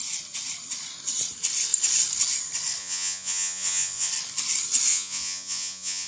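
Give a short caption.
Battery-powered plastic toy trains running on plastic track, their small motors whirring and gears rattling as one engine pushes another.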